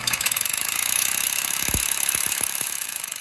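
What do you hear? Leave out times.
Homemade impact and vibration test rig running, shaking a bolted joint (3/8-16 bolt with plain hex nut and split lock washer) in a rapid metallic rattle.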